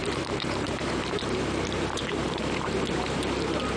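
Two kittens eating chunks of wet cat food from a bowl, chewing and licking: a quick, irregular run of small wet clicks and smacks.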